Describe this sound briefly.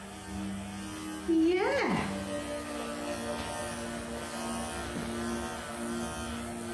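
Bravura cordless electric clippers running with a steady hum as they shave through a Persian cat's heavily matted coat.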